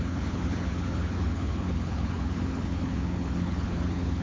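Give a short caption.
Robinson R22 helicopter in cruising flight, heard from inside the cabin: the steady drone of its four-cylinder piston engine and rotor.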